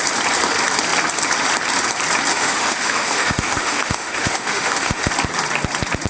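Large audience applauding: dense clapping that thins to scattered single claps near the end.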